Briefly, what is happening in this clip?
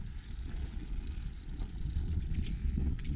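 Heavy wind buffeting the microphone in a steady low rumble, over the rush of sea water past a sailing boat's hull.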